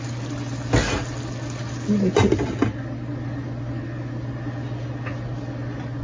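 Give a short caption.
Chicken curry simmering in a frying pan over a steady low hum.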